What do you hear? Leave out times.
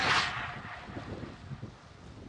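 Wind buffeting the microphone in a steady rumble and hiss.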